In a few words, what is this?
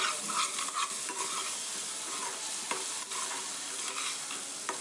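frying food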